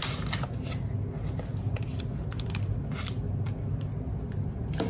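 Hands handling a cash-envelope binder: rustling of its plastic zipper pouches and pages, with scattered light clicks and taps and a cluster of them near the end, over a low steady hum.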